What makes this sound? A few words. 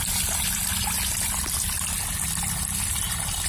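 flowing water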